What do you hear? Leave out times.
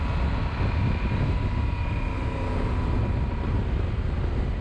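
Yamaha Super Ténéré parallel-twin motorcycle under way, its engine running steadily under a constant rush of wind noise.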